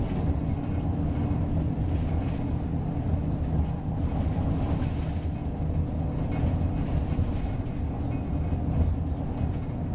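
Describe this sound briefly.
Interior sound of a transit bus on the move: its Cummins ISB straight-six turbodiesel runs steadily at cruising speed under constant road and tyre noise, with irregular rattles and knocks from the body.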